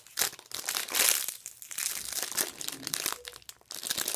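Clear plastic bag crinkling in irregular bursts as the squishy toy sealed inside it is handled and turned in the hands.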